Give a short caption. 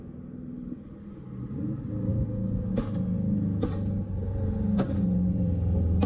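2013 Subaru WRX's turbocharged 2.5-litre flat-four driving past with its GFB blow-off valve venting to atmosphere.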